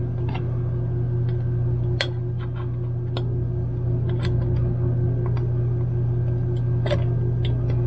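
Light, irregular clicks and taps of small mixer parts being handled and fitted, with a sharper click about one and a half seconds in and another near the end, over a steady low hum.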